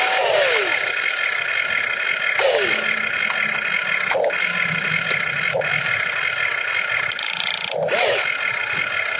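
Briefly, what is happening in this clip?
Small electric motors of a toy RC excavator whining in short spells as the boom, arm and upper body move, the pitch gliding up as each motor starts and down as it stops.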